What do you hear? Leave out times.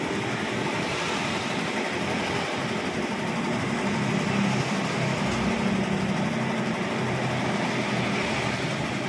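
Homemade carpet spin dryer made from a used barrel.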